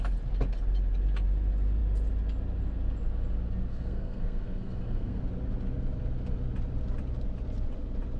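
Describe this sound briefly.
Camper van driving along a road, heard from inside the cab: steady engine drone with road noise.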